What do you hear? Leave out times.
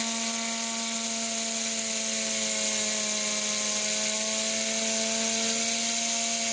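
Vacuum motor of a carpet extraction cleaner running with a steady whine, its pitch shifting slightly as the suction nozzle is worked over car carpet. A steady hiss of air runs over it.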